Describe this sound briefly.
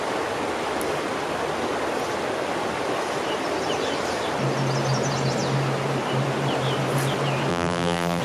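Steady rushing of flowing river water.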